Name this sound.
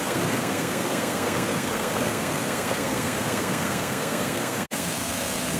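waterfall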